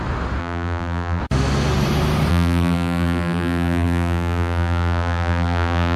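Steady idling engine and background vehicle rumble picked up by a dashcam microphone. About one and a half seconds in, the sound drops out abruptly at a cut in the recording, then returns slightly louder with a low hum.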